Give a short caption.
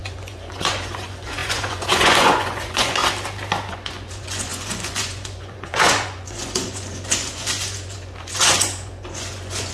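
Dried banana chips being dropped by hand into plastic vacuum-seal bags: light dry crackles and bag crinkling.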